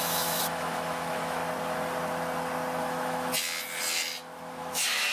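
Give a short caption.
A bandsaw cutting through an old weathered timber fence post.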